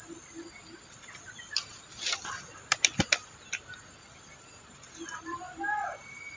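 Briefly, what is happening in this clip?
Steady high-pitched drone of insects in the surrounding vegetation.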